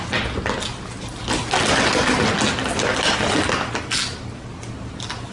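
Crinkling of a plastic popcorn bag as hands dig into it, with popcorn being crunched and chewed: a run of small clicks and rustles, busiest about one and a half to three and a half seconds in.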